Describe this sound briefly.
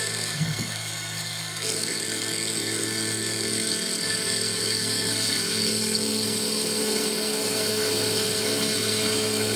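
High-speed CNC mill spindle running a small end mill through Stone Hopea burl wood as the stock turns in a rotary chuck, a steady high-pitched whine with cutting noise from the wood being machined away.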